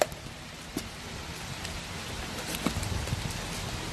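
Blue Bay Shepherd chewing a whole raw fish, with a few short sharp crunches of teeth on fish and bone scattered through, over the steady hiss of falling rain.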